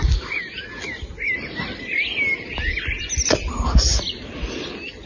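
Small birds chirping in short, repeated curving notes, over a low outdoor rumble. One sharp click comes just before three and a half seconds in.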